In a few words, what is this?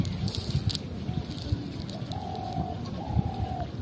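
bird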